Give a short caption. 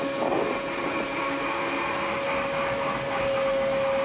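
Small vacuum cleaner with a hose running steadily with a constant whine.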